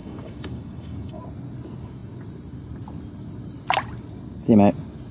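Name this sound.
insects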